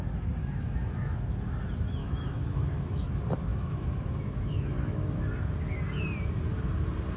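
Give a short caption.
Outdoor dawn ambience: a steady, pulsing trill of insects such as crickets.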